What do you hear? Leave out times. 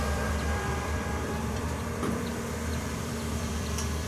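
Hitachi UH083 long-arm hydraulic excavator's diesel engine running steadily under hydraulic load, with a steady whine over the engine note.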